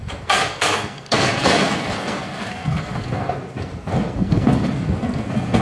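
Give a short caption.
Metal gates of a livestock trailer being unlatched and opened.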